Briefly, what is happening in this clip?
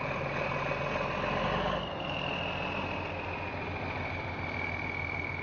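Heavy off-road trial truck engine running under load, revving up several times as the truck drives through the mud, with a high whistle gliding up and down above the engine note.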